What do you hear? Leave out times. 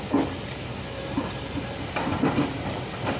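Kobelco hydraulic excavator's diesel engine running steadily under load while its steel bucket pushes and shifts a large boulder over rocky ground, with repeated clanks, knocks and scraping of steel on rock.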